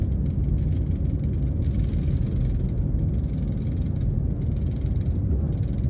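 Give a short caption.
Airliner cabin noise: a steady low rumble from the engines and airframe.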